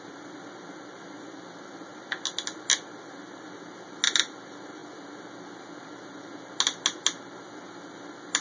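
Plastic zip tie being ratcheted tight as a clamp, clicking in short runs: four quick clicks about two seconds in, a double click near four seconds, four more around seven seconds and two near the end.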